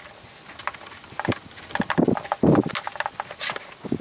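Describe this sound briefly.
Cloth rag rubbing wax into a wooden chair frame: irregular rustling and scuffing.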